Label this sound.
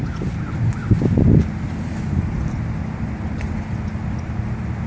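golf club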